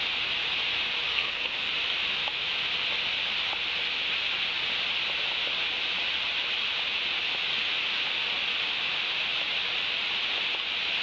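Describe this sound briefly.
Steady hiss of rain falling on the nest and surrounding trees.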